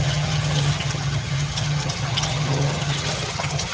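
Slices of maling (canned luncheon meat) sizzling in shallow oil in a frying pan: a steady hiss with scattered small crackles. A low hum fades away over the first couple of seconds.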